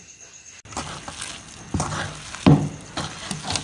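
Hands squeezing and mixing a wet chicken kebab mixture in a steel bowl, starting about a second in. It makes soft squelches and scattered light clicks, with one sharper knock against the bowl about two and a half seconds in.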